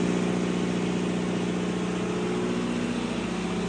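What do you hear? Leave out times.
Diesel standby generator running steadily under load, a constant engine hum.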